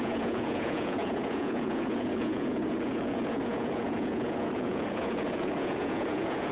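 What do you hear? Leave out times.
Loud, steady machinery noise in a tanker's pumproom: an even, unbroken din with faint steady hums beneath it.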